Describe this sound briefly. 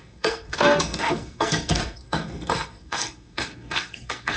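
A spatula scraping and tapping in a metal baking pan while spreading a thick brown sugar and butter topping.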